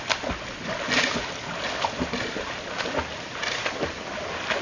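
Water splashing as swimmers kick in a river, in several short splashes, the loudest about a second in.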